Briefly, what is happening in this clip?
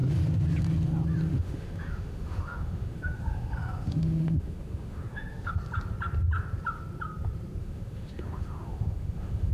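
Wild turkey gobblers gobbling again and again at close range, each gobble a quick rattling call.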